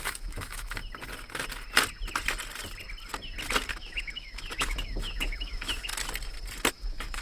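A bird chirping in a quick run of short, rising notes through the middle, over scattered clicks and knocks of fishing rods and tackle handled on a boat deck.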